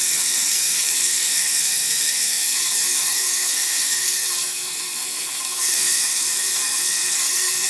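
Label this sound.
toilet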